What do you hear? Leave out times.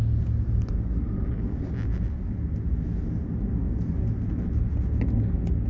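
Steady low rumble inside a PEAK 2 PEAK tricable gondola cabin as it travels along its cables, with faint scattered ticks over it.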